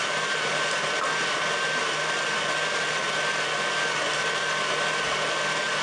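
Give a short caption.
KitchenAid Ultra Power tilt-head stand mixer running on high, its wire whip beating eggs in a steel bowl while sugar is added: a steady motor whine with a slight waver.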